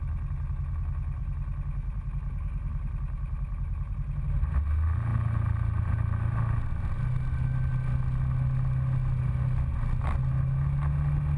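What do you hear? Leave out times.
Polaris Ranger side-by-side UTV engine running under way.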